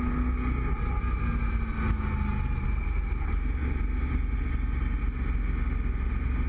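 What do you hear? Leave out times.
Cobra roadster's engine pulling along at road speed, its note rising several times under acceleration and dropping back between, with wind rushing over the open cockpit.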